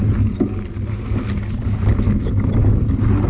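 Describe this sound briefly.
Wind rushing over the camera microphone on a fast mountain-bike descent, with the bike rattling and knocking repeatedly over rough, stony ground.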